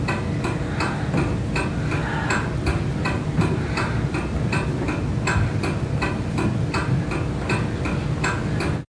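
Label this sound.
ticking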